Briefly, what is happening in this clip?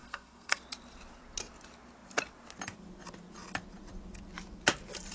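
Hatchet chopping and splitting kindling on a wooden chopping block.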